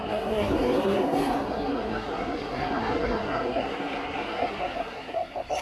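Sand rushing as it is dug and sifted through a metal beach scoop, a grainy noise that starts suddenly and tails off. Over the last two seconds a metal detector gives a run of short beeps at one steady pitch, about four a second, as it is swept over the target again.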